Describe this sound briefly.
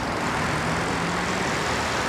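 Caterpillar 966F wheel loader's diesel engine running with a steady low drone as the loader tips a bucket of dirt onto a pile.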